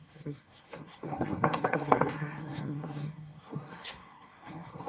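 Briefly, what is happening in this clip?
Hands working at the joint of a motorcycle engine's aluminium crankcases.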